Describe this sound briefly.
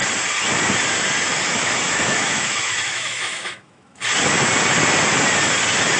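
Electric drill boring a concealed-hinge cup hole into plywood: a steady motor whine with rough cutting noise as the bit is rocked side to side so it bites.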